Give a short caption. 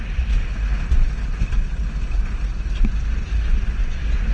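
Alpine coaster sled running fast down its steel tube track: a steady rumble from the wheels on the rails, with wind buffeting the microphone. A single sharp click comes late on.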